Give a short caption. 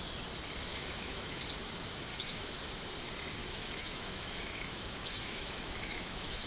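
Outdoor insect chorus.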